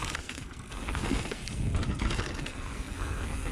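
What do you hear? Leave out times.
Mountain bike ridden fast down a dirt woodland trail, heard from a camera on the bike: a steady rush of tyre and riding noise with scattered sharp knocks and clatters as the bike hits bumps.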